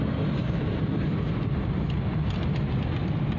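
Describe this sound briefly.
Steady low road and engine rumble heard from inside a moving car's cabin.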